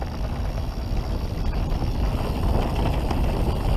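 Wind buffeting the camera microphone and knobby tyres rumbling over a dirt trail as a full-suspension mountain bike descends at speed, with occasional faint clicks and rattles from the bike.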